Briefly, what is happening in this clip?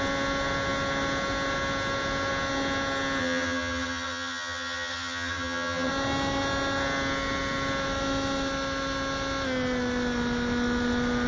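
Dynam Hawk Sky RC plane's electric brushless motor and propeller whining at a steady pitch, with wind rushing past the onboard camera.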